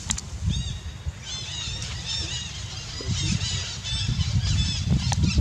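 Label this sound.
monkey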